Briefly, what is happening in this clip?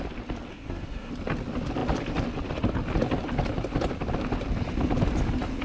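Mountain bike (Specialized Status) riding down a rough trail: tyres crunching over dirt and rocks, with the chain and frame rattling in a steady clatter of knocks.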